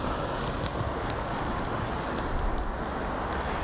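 A road vehicle passing close by: a steady rumble with tyre hiss that builds up just before and holds at full strength.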